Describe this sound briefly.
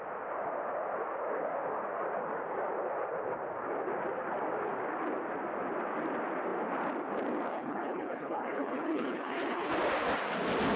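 F-35A's Pratt & Whitney F135 afterburning turbofan, loud jet noise from a fighter in a flying display.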